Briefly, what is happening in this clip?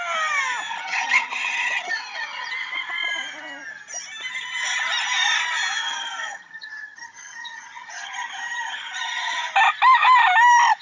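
Gamefowl roosters crowing one after another, about seven crows, some of them overlapping.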